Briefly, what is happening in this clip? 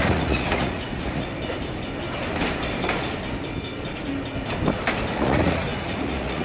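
Loaded autorack freight cars rolling past on steel wheels.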